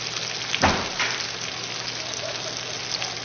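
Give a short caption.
Flour-dredged quail pieces frying in oil in a cast iron chicken fryer.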